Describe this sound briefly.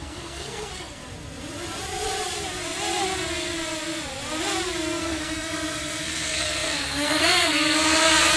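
Small quadcopter drone's propellers whining as it hovers and comes down to land.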